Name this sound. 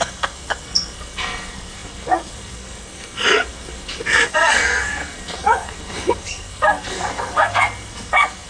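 dog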